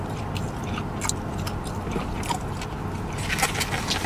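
A man chewing a mouthful of barbecue pork with open-mouthed smacking, with a few sharp clicks and scrapes of fork and plate, several of them close together near the end, over a steady low hum.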